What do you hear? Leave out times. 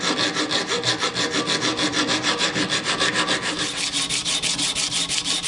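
Sandpaper rubbed back and forth by hand on a steel knife blade, a rasping scrape of quick repeated strokes.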